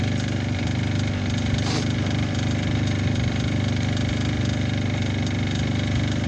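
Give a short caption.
Small engine running steadily.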